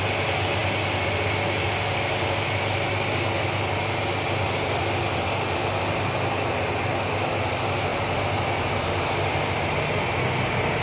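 Steady low hum under an even hiss, with a faint high whine on top; a constant machine-like drone that does not change.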